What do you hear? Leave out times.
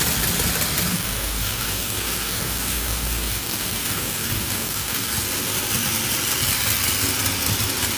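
Märklin H0 model train, an E63 electric locomotive hauling tank wagons, running on Märklin metal M-track: a steady rattle of wheels on the rails over the hum of the locomotive's motor.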